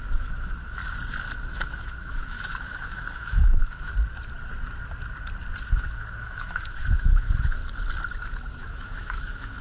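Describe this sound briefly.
Bass boat's outboard motor running with a steady whine, heard muffled, while water splashes against the hull right beside the microphone. A few heavy water slaps thud against the hull.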